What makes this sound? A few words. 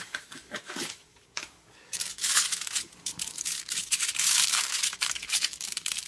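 gloves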